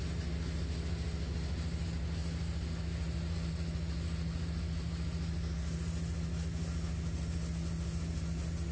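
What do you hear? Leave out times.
High-speed passenger ferry's engines running at cruising speed, heard on board as a loud, steady low drone that does not change, with a thin steady high whine above it.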